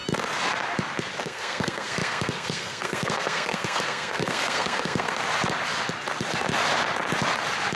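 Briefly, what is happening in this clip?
Fireworks display firing rapidly: many close-spaced pops and crackles over a steady hiss.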